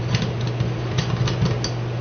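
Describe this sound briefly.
Irregular small metallic clicks and taps, some in quick clusters, as a shotgun rail's mounting clamp is fitted around the barrel and a bolt is started by hand. A steady low hum runs underneath.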